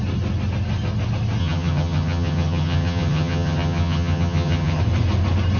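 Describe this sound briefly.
Remote-control Railking toy train running on plastic track: its small motor and gears whirring and the wheels clattering along the rails.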